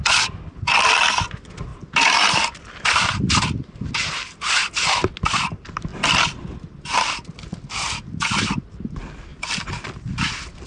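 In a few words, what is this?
scraping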